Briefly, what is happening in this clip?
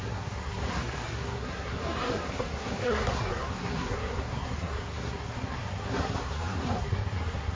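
Carniolan honey bees buzzing as they fly in and out past the hive entrance. There are about five separate passes, each buzz wavering up and down in pitch, over a steady low hum.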